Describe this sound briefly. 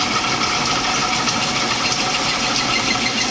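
Old floor-standing drill press running, its bit hand-fed into a metal part clamped in a vise. A steady machine hum with a steady high whine over it.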